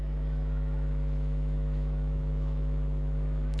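Loud, steady electrical mains hum with a buzzy ladder of overtones, the kind of ground-loop hum picked up in a microphone's sound system. It cuts off abruptly near the end.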